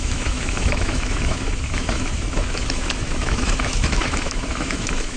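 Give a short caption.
Mountain bike riding fast down a dry, rocky dirt trail: wind rushing over the camera microphone, with the tyres rolling over gravel and sharp clicks and rattles from the bike over rocks.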